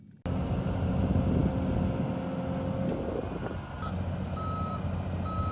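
Large Volvo crawler excavator's diesel engine running steadily. In the second half a back-up alarm beeps a few times, about one beep a second.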